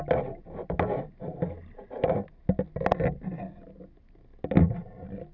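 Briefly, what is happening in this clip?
A camera's lens cover, dangling on its lanyard, knocks irregularly against the camera's underwater housing. Under the knocks runs muffled, surging water noise picked up through the housing.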